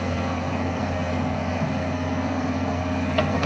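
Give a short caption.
Doosan crawler excavator's diesel engine running steadily under hydraulic work, with a few sharp knocks scattered through as its grapple handles acacia logs.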